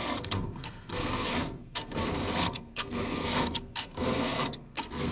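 Round chainsaw file scraping across a saw chain's cutter tooth in repeated strokes, about one a second, sharpening the underside of the top plate.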